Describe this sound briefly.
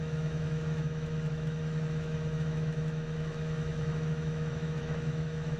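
Engine and pusher propeller of an ultralight flying-boat trike droning steadily in cruising flight.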